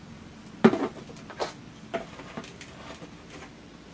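Plastic bottles being handled on a table: a sharp knock about a second in as a bottle is set down, then several lighter plastic clicks and taps as the glue bottle is handled and its cap pressed shut.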